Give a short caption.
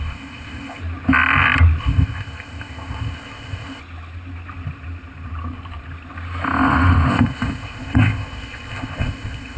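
Racing sailboat under way: a steady low rumble of wind and water along the hull. A few louder rushes, like spray or wave wash, come and go, with scattered sharp clicks and knocks.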